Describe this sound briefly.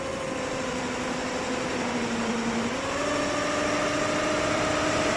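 Electric motor and propeller of a HobbyZone Firebird Stratos RC plane whining steadily in flight, picked up by the camera riding on the plane.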